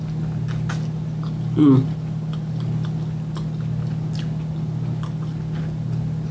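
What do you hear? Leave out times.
A person chewing a mouthful of Reuben sandwich.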